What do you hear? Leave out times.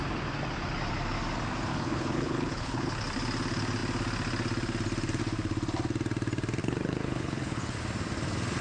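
Diesel tour buses running close by as they pull away and drive past, with blasts of a multi-note telolet air horn. The sound is in three sections, each broken off by a brief dead silence.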